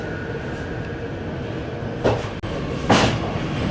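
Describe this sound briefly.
Oslo Metro MX3000 train heard from inside the car as it runs into an underground station: a steady rumble of wheels on rail with a faint running whine.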